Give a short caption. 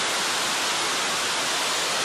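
Shizuku Falls, a two-tier waterfall about 30 m high, pouring into its plunge pool: a loud, steady rush of falling water.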